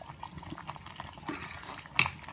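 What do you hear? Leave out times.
Spoon stirring tomato dal simmering in a pot, clinking against the pot's sides over a faint bubbling.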